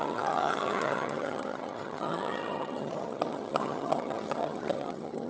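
Spectators' voices calling and cheering in an indoor athletics hall during a race, with a few sharp clicks in the second half.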